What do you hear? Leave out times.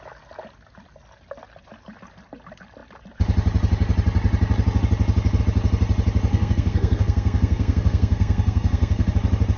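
A few light clicks and rattles.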